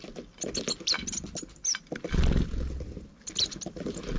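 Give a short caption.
Blue tits and great tits pecking at suet balls and hopping on a ceramic plate close to the microphone: a busy run of quick taps and claw clicks, with loud fluttering thumps of wings as birds land and take off.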